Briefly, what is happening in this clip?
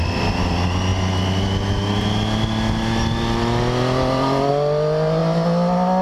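Triumph Daytona 675's inline three-cylinder engine heard from on the bike with wind rush.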